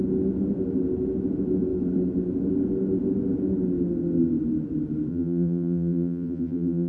gorod Vorkuta, République des Komis, Russie - howling wind
Mid-side stereo recording of an howling polar wind in Vorkuta.